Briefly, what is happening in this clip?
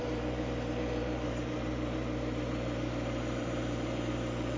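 John Deere 1025R compact tractor's three-cylinder diesel engine running steadily while the backhoe works.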